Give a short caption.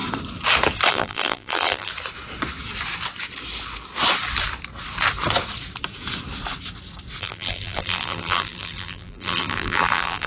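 Paper being torn by hand.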